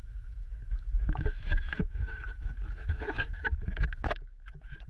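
Sea water sloshing and splashing close to the microphone over a low rumble of water and wind, the splashes coming irregularly from about a second in and easing near the end.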